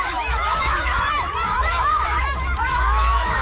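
A group of children shouting and cheering all at once, many high voices overlapping without a break, urging on a tug-of-war. A steady low rumble sits underneath.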